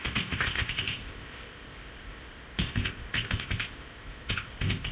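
Computer keyboard typing: three quick runs of keystrokes with short pauses between them.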